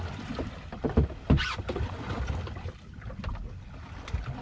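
Wind buffeting the microphone and water slapping against the hull of a small fishing boat on choppy sea, with a couple of sharp knocks about one and a half seconds in.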